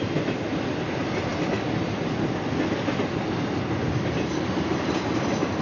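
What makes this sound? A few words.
train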